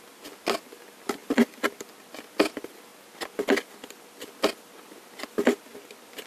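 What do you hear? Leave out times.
Hand-embroidery needle punching through fabric stretched in a hoop.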